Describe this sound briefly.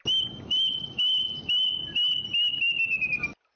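Plaintive cuckoo calling.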